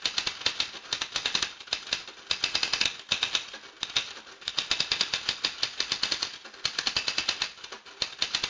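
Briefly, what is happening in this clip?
Rapid, dense clicking.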